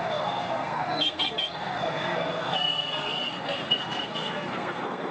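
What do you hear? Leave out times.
A large pack of motorcycles riding together, many engines running at once, with horns honking on and off over the din.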